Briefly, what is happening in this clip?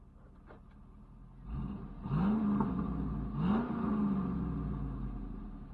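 2002 Cadillac Escalade's V8 idling.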